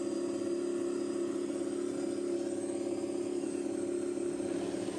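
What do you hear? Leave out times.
Turbocharged S10 drag truck's engine revved on the line, briefly dropping and coming back up.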